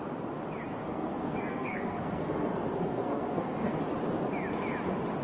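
Toden Arakawa Line 7700-series tram running past on the street line, over steady city traffic noise that grows slightly louder as the tram comes through. Short high chirps, often in pairs, sound several times over it.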